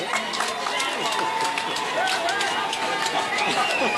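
Several voices at once from a crowd, overlapping and unclear, with scattered sharp claps or knocks.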